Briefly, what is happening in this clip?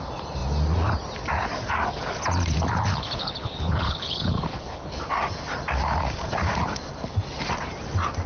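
Two dogs play-fighting on grass.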